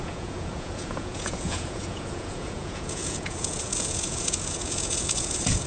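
Soldering iron tip melting a flux-coated solder joint on a circuit board: a faint sizzling hiss of boiling flux that starts about halfway through. A single sharp click follows near the end.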